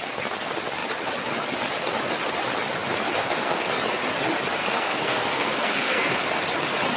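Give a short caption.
Heavy rain pouring down, heard from under a fabric gazebo canopy: a steady, dense hiss of falling rain that builds slightly in loudness.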